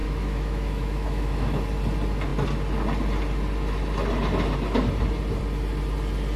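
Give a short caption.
Hitachi Zaxis 210F excavator's diesel engine running steadily as it works.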